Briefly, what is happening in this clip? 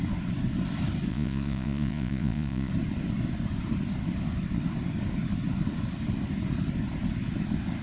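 Steady low background rumble with a faint hiss, unchanging throughout, with no distinct sound events.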